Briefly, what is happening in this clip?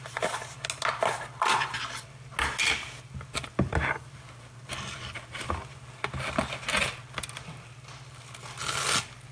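Table knife scraping and spreading cream cheese across slices of white bread: a run of short scrapes and taps over a steady low hum.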